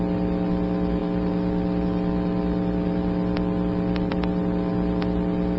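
Steady electrical hum with a stack of even overtones on a police radio dispatch recording, in the gap between transmissions, with a few faint ticks in the second half.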